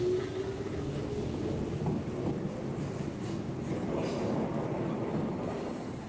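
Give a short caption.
Shizuoka Railway electric commuter trains running on the line, with wheel-on-rail clatter and motor noise as a train pulls out of the station. After a cut, level-crossing warning bells ring in a steady repeating two-tone pattern while trains rumble past the crossing, the running noise swelling as each one goes by.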